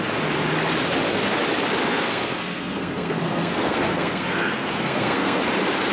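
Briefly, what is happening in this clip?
Sea waves breaking and washing up on a sandy beach.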